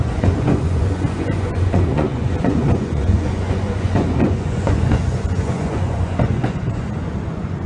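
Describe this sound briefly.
Seibu 10000 series New Red Arrow limited-express train passing close by, its wheels clicking over the rail joints.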